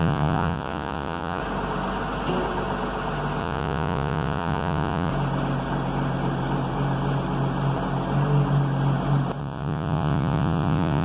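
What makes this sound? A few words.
excavator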